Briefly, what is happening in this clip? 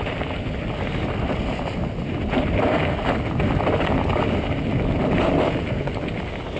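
Mountain bike descending a rough gravel-and-stone trail: tyres crunching over loose rock, the bike rattling and knocking over bumps, with wind buffeting the microphone.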